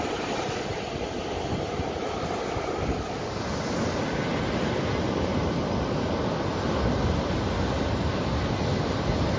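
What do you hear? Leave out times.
Lake Michigan waves breaking and washing up a sandy beach: a steady surf noise.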